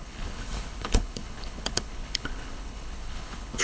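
About six light clicks from computer controls, between one and two and a half seconds in, stepping a slide presentation forward.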